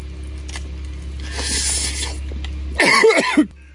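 A man biting into and chewing a fried chicken burger over a steady low hum. About three seconds in comes a short, loud, muffled vocal sound from his closed mouth, a few quick pulses, after which the hum drops away.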